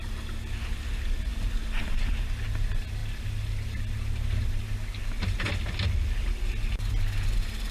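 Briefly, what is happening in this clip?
A small fishing boat's outboard motor running steadily under way, a low hum. Sharp knocks from the hull and loose gear are heard now and then.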